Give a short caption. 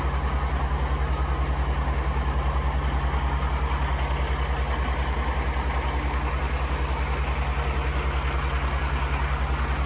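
Semi truck's diesel engine idling steadily, a low even drone.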